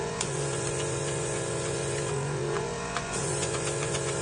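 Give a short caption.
The built-in vacuum pump of an Edsyn Soldapullt ZD500DX desoldering station switching on and off in turn as suction is applied hole by hole. Each time it runs there is a steady hum and a hiss of air being drawn through the hot tip, and the pitch slides down as it cuts out.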